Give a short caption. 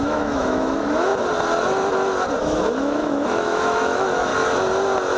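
A 900-horsepower short course off-road race truck's engine at race speed, heard from inside the cab: loud and continuous, its pitch rising and falling again and again as the driver accelerates and lifts through the corners.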